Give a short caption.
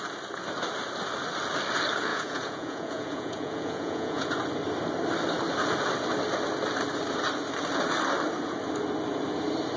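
Caterpillar excavator's diesel engine running under load while its bucket crushes and drags the timber wreckage of a house, with irregular cracking and splintering of wood.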